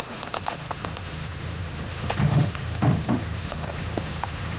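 Footsteps crunching through dry grass and brush, with a quick run of sharp snaps and clicks in the first second or so, over the low steady running of a truck's engine. Two short low sounds come about two and a half and three seconds in.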